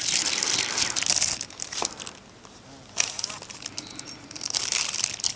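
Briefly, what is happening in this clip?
Plastic zip-top bag crinkling and crackling as it is handled.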